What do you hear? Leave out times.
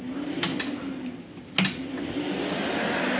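MIG-MAG 350N G-KR inverter welding machine just switched on: a few clicks.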